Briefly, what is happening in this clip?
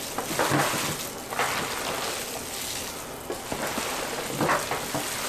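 Rubber-gloved hands kneading cold ground venison sausage mix in a pan: steady wet squishing and crackling, with a few louder squelches.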